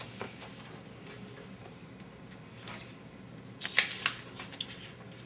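Photographs and papers being handled on a table: soft rustling with a few sharp clicks about four seconds in, over a steady low room hum.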